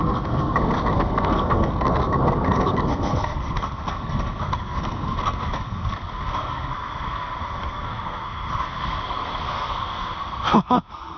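Wind buffeting the microphone while the person holding it moves fast along the beach, with footfalls on sand ticking through the first few seconds. A brief voiced cry, sliding down in pitch, comes near the end.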